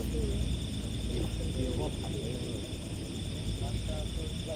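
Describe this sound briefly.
Steady chorus of night insects: high, continuous trilling with a pulsing upper band, over a low background rumble.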